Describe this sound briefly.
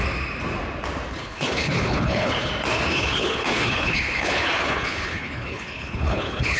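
Badminton doubles rally: repeated sharp racket strikes on the shuttlecock.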